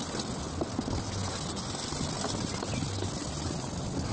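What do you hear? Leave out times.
Hand-held abrasive restoration pad rubbed over a plastic headlight lens: a faint scuffing hiss with scattered light clicks and taps.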